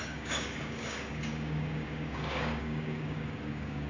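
Light metallic clinks and rings of steel hand tools in the first second and a half, with a softer rustle about two and a half seconds in, over a steady low mechanical hum.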